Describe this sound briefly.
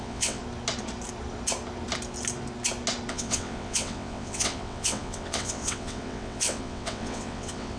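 Steel S-rake lock pick being zipped out of a small brass padlock again and again, giving sharp, irregular metal clicks as it flicks across the pin stack, over a steady low hum.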